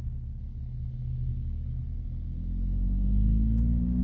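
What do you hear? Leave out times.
Motorcycle engine running over a low wind rumble on the microphone.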